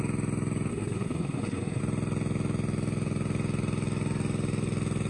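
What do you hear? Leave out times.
Small engine of a water pump running steadily at one even speed, draining the pond.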